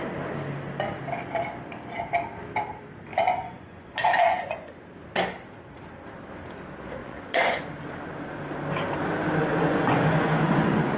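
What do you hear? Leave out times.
Road traffic with trucks passing.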